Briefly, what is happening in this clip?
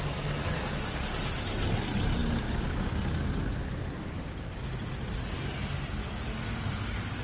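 Road traffic passing close by: a truck and cars driving past with engine rumble and tyre noise.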